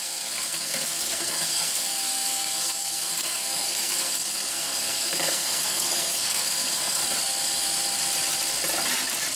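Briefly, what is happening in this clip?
Meccano marble machine running: a steady mechanical whir of turning shafts, pulleys and gears, with marbles clicking and clinking against the metal parts.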